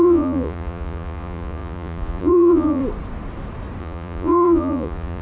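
Eurasian eagle-owl giving its deep courtship hoot three times, about two seconds apart. Each hoot lasts about half a second and dips slightly in pitch at the end.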